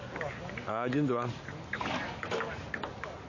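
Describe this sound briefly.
Table tennis rally: the ball tapping back and forth off the paddles and the table in quick, irregular clicks.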